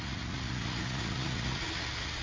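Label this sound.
motorcycle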